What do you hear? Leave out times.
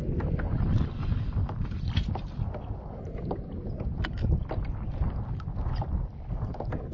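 Wind rumbling on the microphone over water lapping against a kayak, with scattered light clicks and taps of fishing gear being handled.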